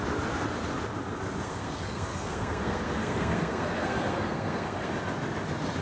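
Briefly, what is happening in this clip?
A long freight train's cars rolling past close by, mostly lumber-loaded centerbeam flatcars with some tank cars and boxcars, steel wheels rumbling and clattering on the rails.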